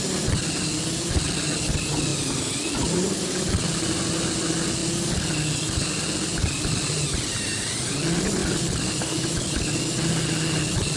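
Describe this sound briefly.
Mini 4WD car's stock motor and 11.2:1 gears whining at speed, heard from a camera riding on the car.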